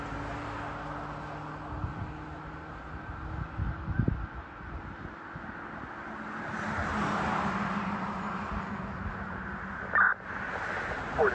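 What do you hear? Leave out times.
Road traffic passing by.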